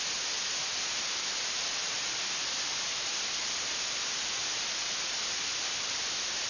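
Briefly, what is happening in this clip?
Loud, steady static hiss, like white noise, unchanging, with no other sound.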